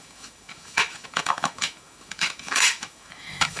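Blue plastic Blu-ray case being handled and opened: a series of sharp plastic clicks and knocks, the loudest about three seconds in.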